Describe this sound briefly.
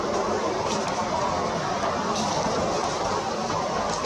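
Outdoor background noise that builds to a peak mid-way.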